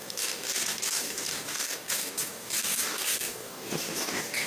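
Paper receipt rustling and crinkling in short, irregular bursts as it is folded and handled.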